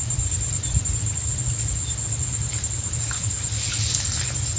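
Insects trilling in a steady, high-pitched chorus, with a low rumble underneath.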